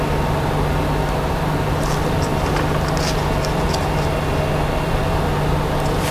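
Steady low hum and hiss of background machine or room noise, with a few faint light clicks from gloved hands handling small parts.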